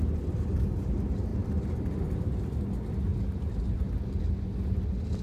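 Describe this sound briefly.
Cabin noise of an Airbus A320-214 on its landing rollout: a loud, steady low rumble from the CFM56 engines with thrust reversers deployed and the wheels running on the runway.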